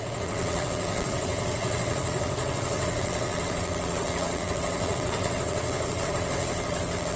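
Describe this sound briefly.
A motor-driven machine starts up and runs steadily, with a low hum and a hiss over it.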